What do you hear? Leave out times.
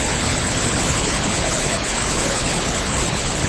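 Torrential rain pouring down in strong wind: a steady, dense hiss with a low rumble of wind buffeting the microphone.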